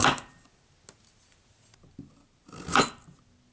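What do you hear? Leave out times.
Kitchen knife chopping vegetables on a cutting board.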